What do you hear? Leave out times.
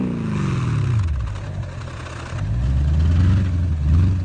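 Mercedes-Benz S500's V8 exhaust, revved at a standstill.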